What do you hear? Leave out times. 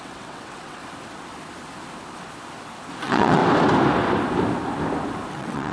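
Steady rain.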